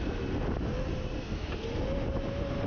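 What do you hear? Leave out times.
Wind buffeting the microphone while riding an electric dirt bike at speed.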